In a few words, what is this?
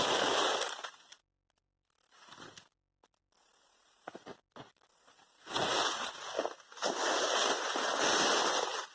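rustling leaves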